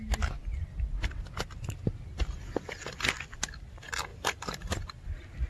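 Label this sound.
clicks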